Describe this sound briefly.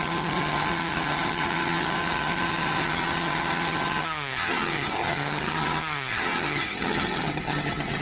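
Kawasaki 24 cc two-stroke brush cutter engine running on test.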